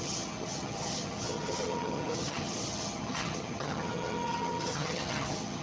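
Dumpling and wonton wrapper machine running: a steady mechanical drone with a whine that comes and goes and a few sharp clacks, the loudest nearly four seconds in.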